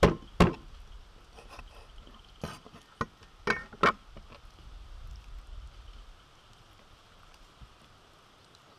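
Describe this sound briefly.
Meat cleaver chopping through a raw chicken's joints onto a wooden chopping board.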